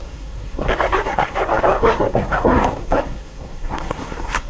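A person slurping air through a mouthful of red wine to aerate it while tasting: a crackly, hissing slurp that runs for about two and a half seconds. A few light clicks follow near the end.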